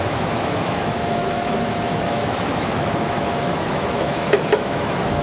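Steady whoosh of restaurant kitchen ventilation with a faint hum, and two sharp knocks a quarter-second apart about four and a half seconds in, as a utensil strikes the sauté pan while the mirepoix is stirred.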